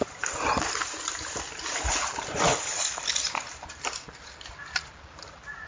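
Rustling and knocks of a camera being carried through grass and set down on the ground, fading to faint outdoor quiet in the second half.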